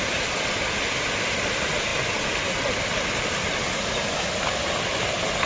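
Waterfall rushing: a steady, even hiss of falling water, with a single sharp click shortly before the end.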